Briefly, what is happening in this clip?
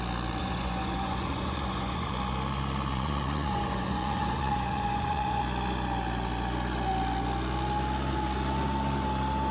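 Kubota M9540 tractor's four-cylinder diesel engine running steadily as it works, with a whine above it that wavers slightly in pitch.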